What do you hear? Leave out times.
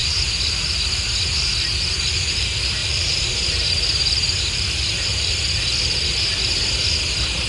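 Night chorus of crickets and other insects, a steady high-pitched chirring.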